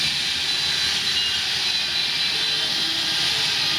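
Handheld electric angle grinders running steadily as they carve stone blocks, a loud continuous high whine and grinding.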